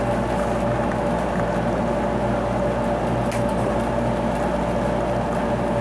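Steady mechanical hum with a low electrical drone and a higher steady tone, like equipment running in a room, with one brief click about three seconds in.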